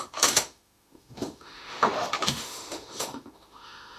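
Tools clinking and scraping inside a Husky tool bag as a long spiral auger drill bit is pulled out. A few sharp clinks come in the first half second, then a longer rattling, rustling scrape.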